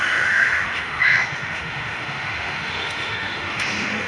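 Crows cawing: a harsh caw at the start and a shorter, louder one just after a second in, over faint steady background noise.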